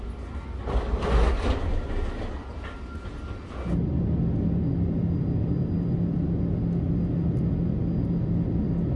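Uneven low rumble with a few brief swells of noise on a jet bridge, then, suddenly about four seconds in, the steady cabin noise of an airliner in flight with a constant low hum.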